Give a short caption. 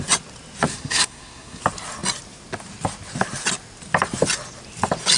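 Kitchen knives cutting raw chicken breast into chunks on thick round wooden chopping boards.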